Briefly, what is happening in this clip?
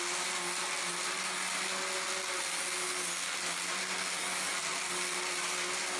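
A 15 lb combat robot driving around with its weapon spinning: a steady whine from the brushless outrunner weapon motor and its belt-driven spinner, over the hum of the BaneBots RS550 drive motors and P60 planetary gearboxes. The weapon's pitch wavers and dips briefly now and then, as the weapon slows when the drive speeds up on a single battery.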